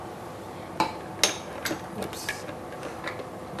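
Light clicks and knocks of the plastic parts of a Beaba Babycook food maker being handled as its bowl and steamer basket are taken out: a sharper click about a second in, another just after, then a few smaller taps.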